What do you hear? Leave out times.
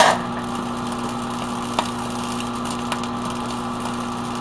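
Microwave oven running with a steady hum while an LCD screen panel, its backlight and light bulbs inside arc and burn.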